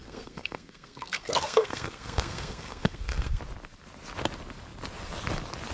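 Shallow water sloshing and splashing as a small pike is released at the bank's edge. Irregular rustles, knocks and steps follow on the concrete bank.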